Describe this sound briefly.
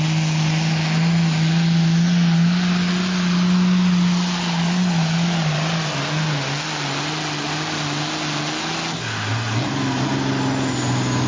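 Turbocharged diesel hot farm tractor (466 cubic-inch class) pulling a sled at full throttle: the engine holds high, steady revs with a turbo whine.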